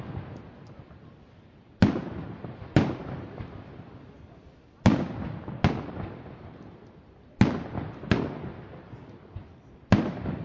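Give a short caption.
Aerial firework shells bursting in a display.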